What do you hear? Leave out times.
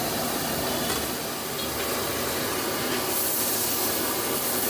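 Steady roar of a street-stall gas wok burner under noodles being stir-fried.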